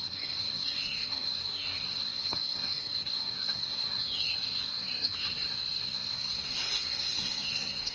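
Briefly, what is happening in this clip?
Forest ambience: a steady, high-pitched insect drone, with scattered short chirps and quick trills from small animals over it, and a few faint clicks.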